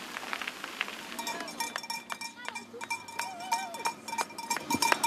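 Cowbells ringing in quick, irregular clangs. They start about one and a half seconds in and get louder and busier toward the end.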